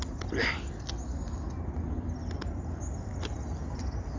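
A cheap survival knife's blade cutting and scraping into a stick of wood in short, irregular strokes, with one fuller scrape about half a second in. The blade bites poorly into the wood. A steady low rumble runs underneath.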